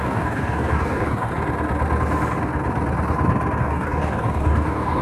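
Boat engine running steadily underway, an even drone with a thin steady whine on top.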